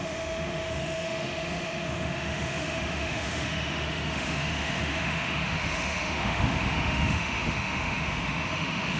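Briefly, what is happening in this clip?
Jet engines of an Air India airliner running steadily as it taxis in toward the stand.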